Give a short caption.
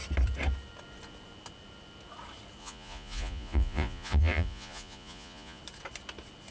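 Scattered clicks and light knocks at irregular intervals from hand work on a DC motor armature: its paper slot insulation and copper wire being handled and pressed into the slots with a small tool.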